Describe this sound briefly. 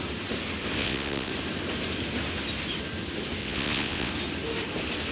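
Freight cars of a CPKC manifest train, covered hoppers and tank cars, rolling past with a steady rumble and wheels clicking over the rail.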